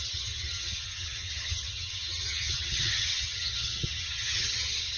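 Freebird FlexSeries electric rotary shaver running as it is worked over a bald scalp, a steady hiss, with a few soft knocks about three, four and five seconds in.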